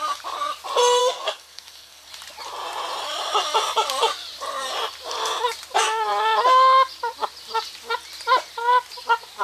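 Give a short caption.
Chickens calling: hens clucking on and off throughout.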